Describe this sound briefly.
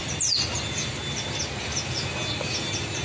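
Branjangan (Javan bush lark) singing.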